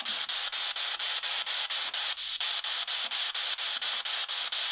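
Spirit box (a handheld radio sweeping through stations) hissing with static, chopped about five times a second as it scans.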